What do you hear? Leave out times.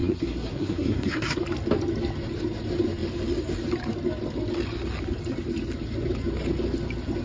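Water being poured into a shallow tank, splashing and trickling.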